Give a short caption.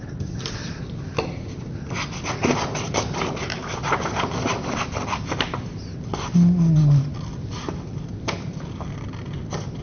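Small scissors snipping through drawing paper in a run of quick cuts.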